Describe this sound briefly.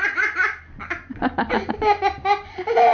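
A toddler laughing hard.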